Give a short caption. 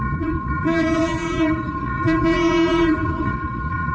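Two blasts of a diesel locomotive's air horn on an EMD-GM J16CW/AC.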